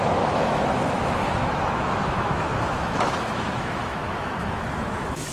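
Steady rushing outdoor noise with one short click nearly three seconds in; it eases off slightly toward the end.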